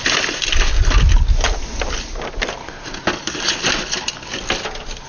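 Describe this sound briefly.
Chunks of Lazzari mesquite lump charcoal being rummaged through in an aluminium foil pan and dropped into a metal chimney starter.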